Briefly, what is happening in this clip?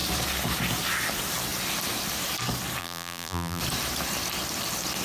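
Bhatura dough deep-frying in hot oil in a kadai.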